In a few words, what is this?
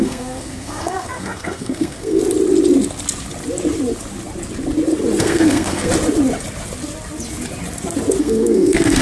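pigeon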